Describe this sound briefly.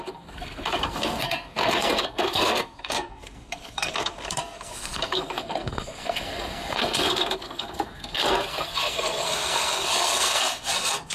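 Aluminium ladder being handled and set up: repeated sharp metallic clanks, knocks and rattles of the rails and rungs.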